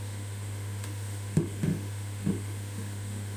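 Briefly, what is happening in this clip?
Green peas frying in masala in an iron kadhai, stirred with a wooden spatula, over a steady low hum.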